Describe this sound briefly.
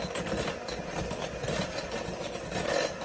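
KitchenAid electric hand mixer running steadily, its beaters churning softened cream cheese with green onions and shredded cheese in a glass bowl, with irregular clicks of the beaters against the glass.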